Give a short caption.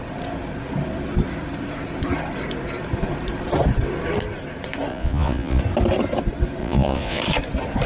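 Hard plastic parts of a Panther tank assembly-puzzle model clicking and tapping as they are handled and pressed together by hand. The clicks are light and irregular.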